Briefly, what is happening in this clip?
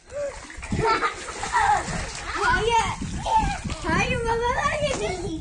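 Children's high-pitched voices calling out, with water splashing onto concrete during a water fight.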